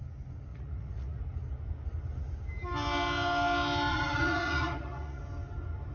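Diesel freight locomotive sounding its multi-tone air horn once, a steady chord held for about two seconds, starting about two and a half seconds in, over a steady low rumble.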